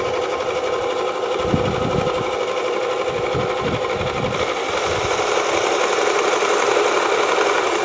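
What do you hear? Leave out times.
Inland DB-100 diamond band saw running steadily while its blade cuts through a dead Acropora coral branch.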